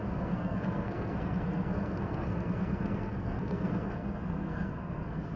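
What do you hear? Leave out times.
Semi-truck's diesel engine and tyre noise at highway speed, heard as a steady drone from inside the cab.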